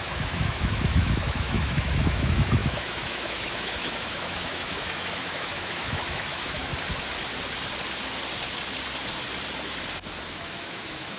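Steady rushing hiss of a waterfall, with low rumbling in the first three seconds. The level drops slightly and abruptly about ten seconds in.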